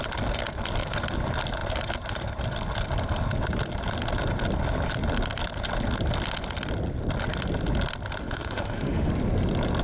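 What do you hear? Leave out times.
Mountain bike ridden fast down a dirt forest trail, heard from a camera on the rider.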